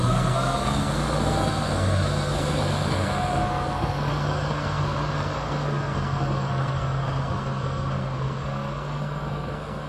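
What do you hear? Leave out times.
Kubota M6040SU tractor's diesel engine running while plowing, its pitch stepping up and down.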